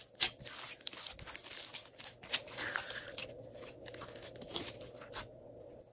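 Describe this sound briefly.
Glossy slime being squeezed, pressed and stretched by hand, giving a close, irregular stream of sharp wet clicks and air-bubble pops.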